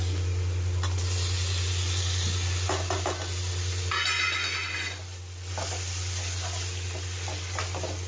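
Onion masala sizzling in an aluminium kadhai as chopped tomatoes go in and are stirred, a metal ladle scraping and knocking against the pan. A brief louder burst of sizzling about three and a half seconds in; a steady low hum underneath.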